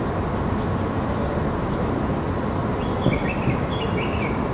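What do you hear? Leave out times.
Steady outdoor background noise.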